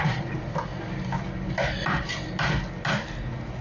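A metal spoon folding beaten egg whites into a thick bread batter in a mixing bowl, scraping and knocking against the bowl's side. There are several sharp knocks, one at the start and a cluster of four in the second half, over soft scraping.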